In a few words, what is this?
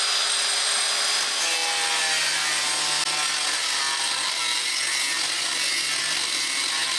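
angle grinder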